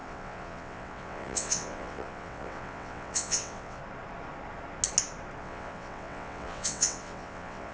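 Handheld dog-training clicker clicked about every two seconds, six times, each click a quick double snap, marking the dog's correct position on its perch before each treat.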